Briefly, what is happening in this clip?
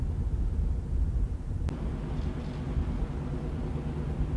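Low, steady engine rumble of a vessel under way at sea.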